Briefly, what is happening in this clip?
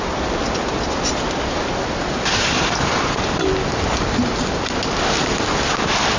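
Wood fire crackling in a small twig-burning stove, with sharp pops and clicks.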